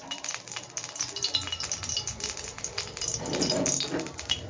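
A small pool of cooking oil in an empty aluminium kadai crackling and sizzling with many small, scattered pops as it heats up, before anything is added to it.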